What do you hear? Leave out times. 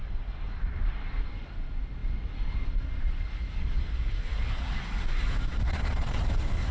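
Airbus A320 jetliner on low final approach: its CFM56 engines' roar and fan whine build as it closes in.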